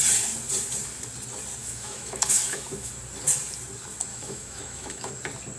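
A spatula stirring a sugared agar-agar and water mixture in a metal saucepan: soft, irregular swishes and scrapes, with a few light taps against the pan.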